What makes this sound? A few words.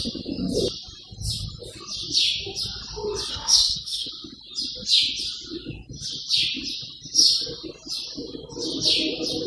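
bird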